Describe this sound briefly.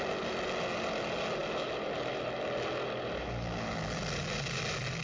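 Several 1963 NASCAR stock cars' V8 engines racing flat out on the track.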